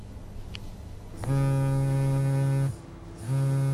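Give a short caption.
A phone ringing.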